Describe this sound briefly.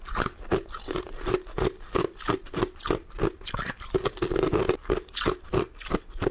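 Close-miked biting and chewing of freezer frost.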